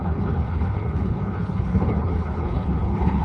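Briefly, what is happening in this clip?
Steady running noise heard inside a car of an E6-series Akita Shinkansen train cruising along: a low, even rumble of the wheels on the track.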